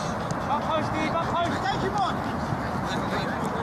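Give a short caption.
Footballers shouting and calling to each other across an outdoor pitch, over a steady background hum, with a few sharp thuds of the ball being kicked.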